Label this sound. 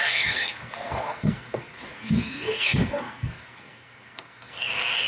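breathing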